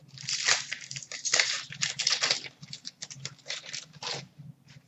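A hockey card pack being torn open and its cards handled: crinkling and tearing wrapper with rustling cards, in a run of short scratchy bursts that stops about four and a half seconds in.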